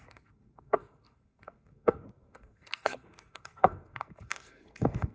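Handling noise from a hand gripping and adjusting the phone that is recording: irregular sharp knocks and clicks with fingers rubbing against it. The loudest knocks come about two, four and five seconds in.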